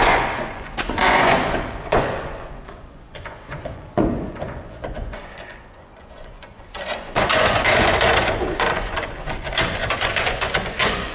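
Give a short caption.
Hands working electrical cable into a metal breaker panel: bursts of rustling and scraping as the wire is pulled through, with scattered clicks and sharper knocks, separated by quieter gaps.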